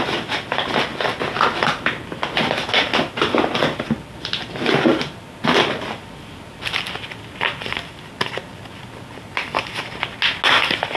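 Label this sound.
packaging pouch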